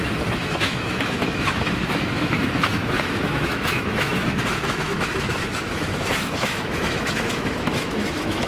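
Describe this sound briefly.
Steam locomotive's multi-note chime whistle blowing four blasts, long, long, short, long, the grade-crossing signal. After the whistle stops, passenger coaches roll past with wheels clattering over the rail joints.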